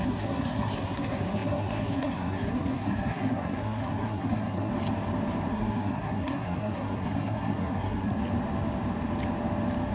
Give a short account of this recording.
Ackerstraße - TU Berlin quadrangle ambience. Former AEG building. [I used an MD recorder with binaural microphones Soundman OKM II AVPOP A3]